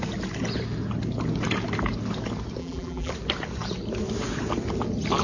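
Dalmatians drinking and wading at a pond's edge: light splashing and lapping of water, with scattered small clicks.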